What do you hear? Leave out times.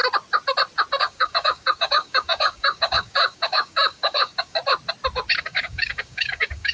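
Chukar partridge calling.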